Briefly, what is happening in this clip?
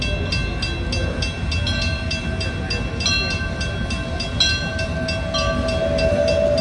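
A wig-wag railroad crossing signal's bell rings in rapid, even strokes.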